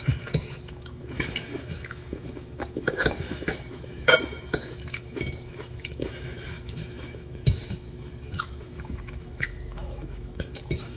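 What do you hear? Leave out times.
Close-up chewing of noodles and vegetables, with repeated small clicks and clinks of a metal fork against the plate.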